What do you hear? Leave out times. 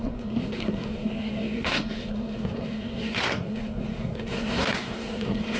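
Paper and plastic wrapping crinkling and rustling as it is handled and pulled off a leather tote bag, with several sharp crinkles, over a steady low hum from the motor of a baby's Rock 'n Play sleeper.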